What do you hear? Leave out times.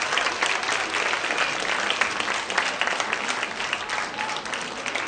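Audience applauding, a dense clatter of hand claps that slowly eases off.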